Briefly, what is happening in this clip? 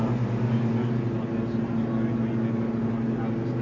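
A steady low machine hum held at a couple of fixed pitches, with faint, indistinct voices over it.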